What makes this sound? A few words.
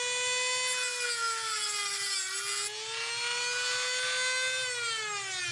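rotary tool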